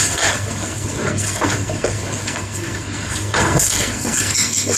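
Scattered light knocks and rustling of someone moving about and gathering foam Nerf darts, with one louder knock about three and a half seconds in.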